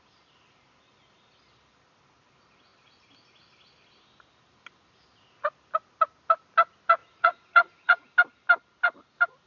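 A run of about thirteen sharp turkey yelps, evenly spaced at roughly three a second, starting about five and a half seconds in, with faint songbird chirping before it.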